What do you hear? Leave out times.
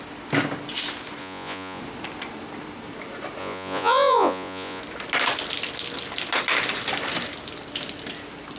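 Orange Fanta foaming with Mentos spurts and splashes out of a shaken plastic soda bottle onto a table.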